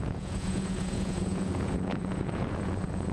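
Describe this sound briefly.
Electric motors and propellers of a small multirotor drone, heard from its onboard camera, with a steady whine-hum.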